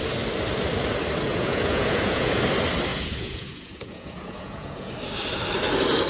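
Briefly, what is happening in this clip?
Crushed stone pouring and sliding out of a tipper truck's raised steel body: a steady rushing hiss over the truck's diesel engine running.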